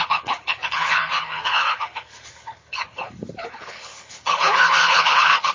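A flock of domestic geese honking over and over in a loud chorus, dying down for about two seconds midway and then starting up again.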